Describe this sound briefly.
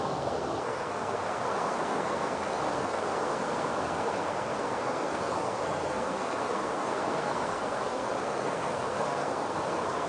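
Steady rushing of flowing shallow river water, an even hiss with no break.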